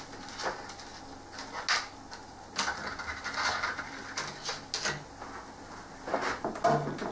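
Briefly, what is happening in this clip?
Computer parts and packaging being handled during a PC build: irregular clicks, taps and knocks, some in quick clusters.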